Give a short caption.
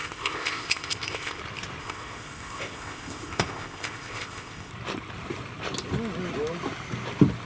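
A dog swimming with a duck in its mouth, the water sloshing and splashing steadily as it paddles. A few sharp clicks cut in.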